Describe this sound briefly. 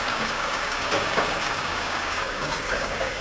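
Oxtail pieces sizzling as they brown in hot oil in a pot, with a wooden spoon stirring and turning them, scraping and knocking now and then against the pot.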